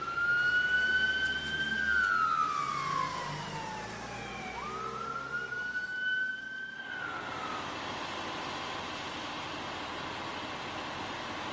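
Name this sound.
siren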